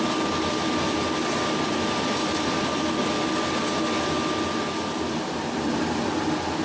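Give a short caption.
Loud, steady drone of crematory machinery.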